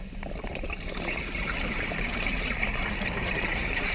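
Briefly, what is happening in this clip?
Scuba diver breathing through a regulator underwater.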